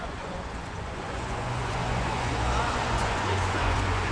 berlin wall of sound-checkpoint charlie. j.dickens 140909
Berlin, Germany